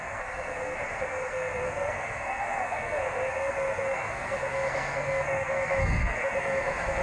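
Single-sideband radio receiver hiss with the FO-29 satellite's beacon heard as a faint whistling tone: steady at first, it wavers up and back down about two and a half seconds in, then breaks up into short pieces. A low thump about five and a half seconds in.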